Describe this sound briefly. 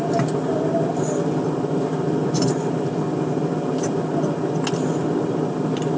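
Scattered small clicks and taps of plastic model-kit parts being handled and fitted together, over a steady low hum.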